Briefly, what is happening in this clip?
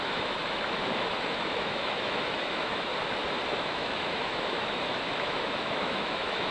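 River rapids rushing steadily, an even wash of white water.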